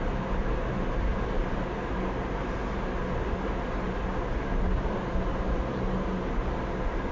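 Steady background noise: a low hum with a hiss over it, unchanging and with no distinct events.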